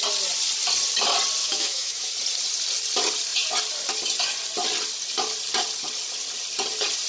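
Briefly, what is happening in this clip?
Sliced shallots and green chillies sizzling in hot ghee in a large metal pot, with a metal spoon clinking and scraping against the pot as they are stirred.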